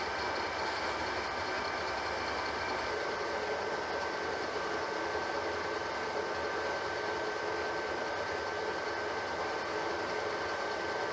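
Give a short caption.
R5 metal lathe running with a boring bar cutting inside the bore of a two-stroke kart cylinder: a steady machining noise with a thin steady whine.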